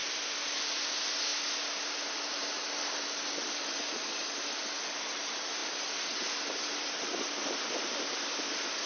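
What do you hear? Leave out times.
Powerful jet of water from a raised nozzle plunging into a pool: a loud, steady rushing splash.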